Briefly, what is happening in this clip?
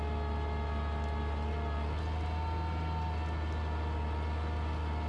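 Oliver 77 tractor's six-cylinder engine running steadily under load while pulling a plow through the soil.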